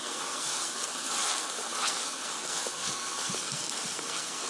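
Grapeseed oil sizzling steadily under mashed-potato pancake batter in a frying pan on low heat, with light scraping and tapping of a metal and a wooden spoon spreading the batter.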